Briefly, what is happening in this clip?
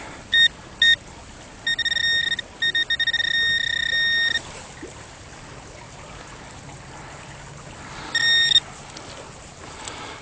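Garrett handheld metal-detecting pinpointer sounding one steady high tone: two short beeps.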